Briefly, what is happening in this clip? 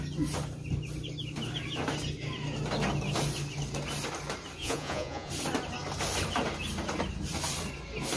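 A box of young broiler chicks peeping, while a stick broom and a flat scraper sweep and scrape their cardboard floor in short scratchy strokes.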